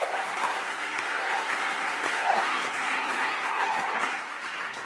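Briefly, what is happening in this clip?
Audience applauding, a steady mass of clapping.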